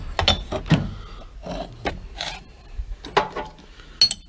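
Steel parts of a screwless machinist's vise being handled: metal knocks and clinks with some scraping. The loudest knocks come about half a second and a second in, and a sharp click comes near the end.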